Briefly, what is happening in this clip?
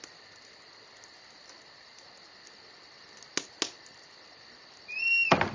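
Crickets chirping steadily.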